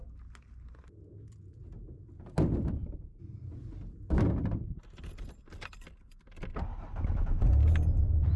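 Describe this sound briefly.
A boat running.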